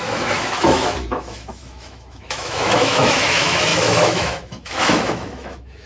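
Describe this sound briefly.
A galvanized steel bin loaded with old iron tool heads being slid across a concrete floor: several long scraping drags.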